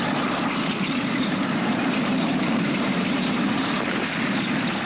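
Armoured vehicle engine running steadily on an old film soundtrack: a continuous, even noise with no distinct shots or blasts.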